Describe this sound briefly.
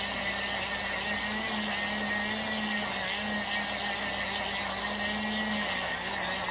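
Tiny battery-operated washing machine running.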